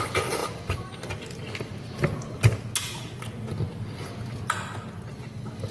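Biting into a fresh, juicy pineapple and chewing it close to the microphone: a wet bite right at the start, then scattered wet clicks and smacks of chewing.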